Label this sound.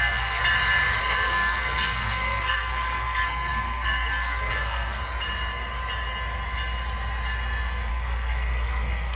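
model train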